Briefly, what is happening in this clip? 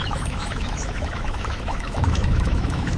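Steady flowing water with birds chirping now and then.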